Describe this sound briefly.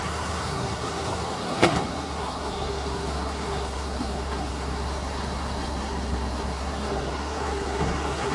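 Radio-controlled Cat tracked excavator working as it digs sand: a steady motor hum whose pitch shifts as the boom, arm and bucket move, with a few sharp knocks along the way.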